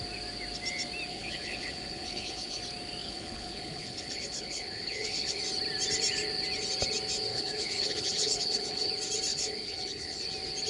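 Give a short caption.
A steady high-pitched insect trill, with birds chirping and calling over it throughout.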